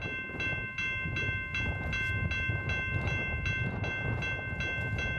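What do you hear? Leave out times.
Railroad grade-crossing bell ringing with rapid, even strikes while the signals are active for an approaching train.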